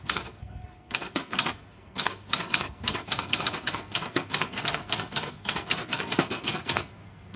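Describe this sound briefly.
Manual typewriter being typed on at a fast, steady pace.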